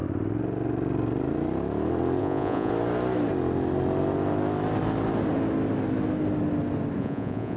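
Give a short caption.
Hyosung motorcycle engine idling with a rapid, even beat.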